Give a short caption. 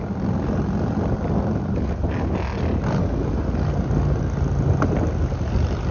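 Harley-Davidson Road King's V-twin engine running under way, with road and wind noise.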